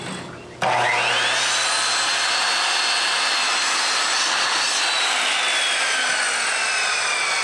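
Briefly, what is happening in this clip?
Electric saw cutting a cedar trim board.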